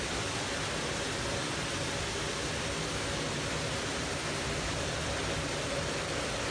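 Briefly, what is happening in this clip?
Steady rushing noise of car wash machinery.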